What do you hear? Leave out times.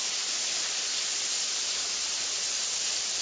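Flour-dredged chicken pieces shallow-frying in hot oil in a skillet, a steady sizzle.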